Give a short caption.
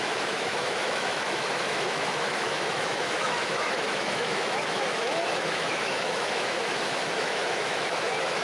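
Shallow river rushing steadily over rocks: a constant, even roar of flowing water over a riffle.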